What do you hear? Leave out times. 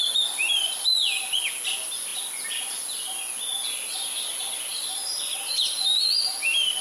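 Oriental magpie robin singing.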